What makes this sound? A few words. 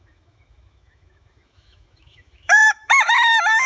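rooster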